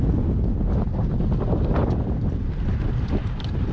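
Wind buffeting the microphone of a camera moving along with runners: a steady, loud low rumble.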